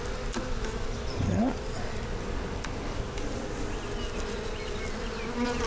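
Honeybees buzzing steadily around comb lifted from an open hive, swelling louder with a short pitch glide about one and a half seconds in and again near the end. A few sharp clicks sound over the buzz.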